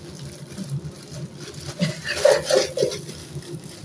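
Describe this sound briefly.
Soft patting and rubbing as hair dye is worked into the hair.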